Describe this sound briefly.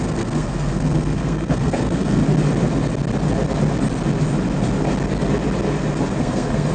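Heritage diesel multiple unit under way, heard from the driver's cab: a steady low diesel engine drone over the rumble of the wheels on the track.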